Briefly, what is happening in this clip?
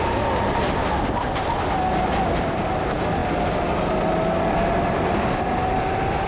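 Onboard sound of a Sodi rental go-kart's engine at racing speed, its pitch climbing slowly as it accelerates and dropping back again several times, over a steady rush of noise.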